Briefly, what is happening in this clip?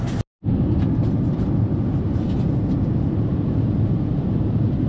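Steady low roar of engine and airflow noise inside the economy cabin of an Airbus A380 in flight.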